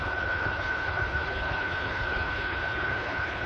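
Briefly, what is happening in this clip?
Boeing 747 freighter's jet engines running with a steady high whine over a broad roar.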